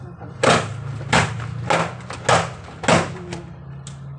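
A heavy wet blanket being slapped down hard during hand laundry: five loud, sharp slaps about half a second apart, then two fainter ones.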